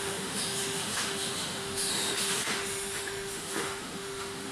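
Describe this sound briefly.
Finger-joint line woodworking machine running: a steady motor hum with a faintly pulsing tone.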